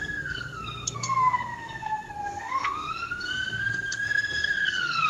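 An emergency-vehicle siren wailing faintly, its pitch sliding slowly down, back up and down again. A few faint clicks fall in among the wailing.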